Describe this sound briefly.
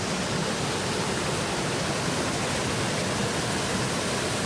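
Steady rush of a river pouring over bedrock ledges and a small whitewater cascade.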